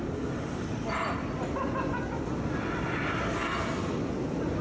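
1898 Beyer, Peacock steam locomotive in a wheel-running demonstration: a steady low rumble with a hissing puff about every two seconds, twice here.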